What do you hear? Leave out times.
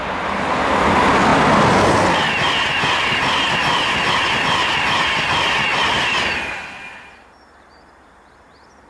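Two Class 91-hauled InterCity 225 expresses passing at speed on an electrified main line, one after the other. Each begins as a rising rumble as it approaches and grows into a loud roar of wheels on rail. Each cuts off suddenly.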